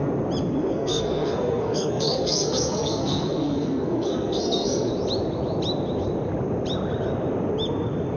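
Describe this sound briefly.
Small birds chirping again and again in short, quick notes, over a steady low rush. Underneath runs the faint hum of a small electric RC plane's motor, slowly rising and falling in pitch.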